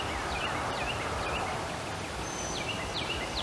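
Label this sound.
bird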